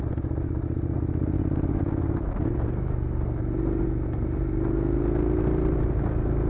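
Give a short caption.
Honda NC700's parallel-twin engine running at a steady low pace.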